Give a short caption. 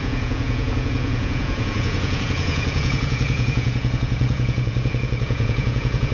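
Ducati L-twin engine idling steadily with its front cylinder's misfire cured, both cylinders now reading alike on the diagnostics.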